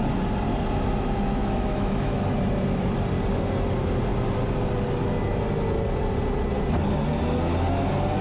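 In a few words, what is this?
car engine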